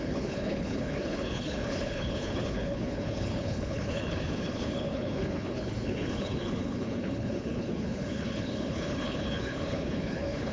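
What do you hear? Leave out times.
Double-stack intermodal freight train rolling past at close range: a steady, loud rumble of steel wheels on rail, with short high-pitched wheel squeals coming again and again.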